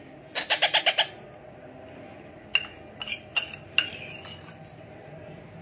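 Indian ringneck parakeet chick gives a quick run of about six begging calls about half a second in. A few sharp clinks of the feeding spoon against the steel bowl follow, spread over the next couple of seconds.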